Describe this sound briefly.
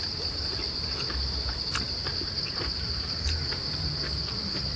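Steady, high-pitched chorus of insects droning without a break, with scattered faint clicks beneath it.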